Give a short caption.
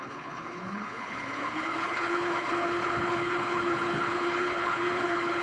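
Vitamix Pro 750 blender motor switched on and blending a cashew sauce.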